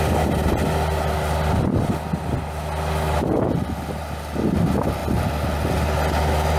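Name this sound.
skid steer engine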